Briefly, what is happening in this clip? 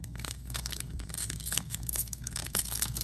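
Foil wrapper of a Topps 2021 Series 1 baseball card pack crinkling and tearing as it is pulled open by hand.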